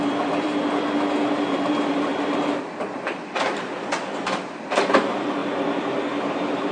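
Brother MFC-L3770CDW colour laser printer running its automatic colour calibration: a steady hum with a constant whine that stops about two and a half seconds in. A run of clicks and knocks follows as the cycle ends and the calibration completes.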